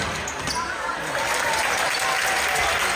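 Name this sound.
ball kick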